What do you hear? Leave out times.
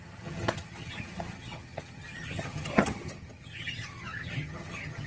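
A budgerigar fluttering and scrabbling in a wire cage.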